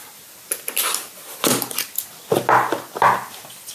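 A utility knife slitting the seals of a sealed cardboard smartphone box, with the box handled against the table: several short scrapes and knocks.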